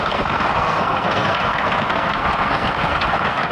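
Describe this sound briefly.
BR Standard Class 4MT 2-6-4 tank steam locomotive working a passenger train past, with steam hiss, giving way to the steady rumble and clickety-clack of the coaches' wheels on the track.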